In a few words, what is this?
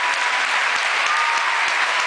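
audience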